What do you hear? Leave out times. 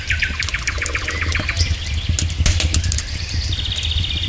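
Wood campfire crackling.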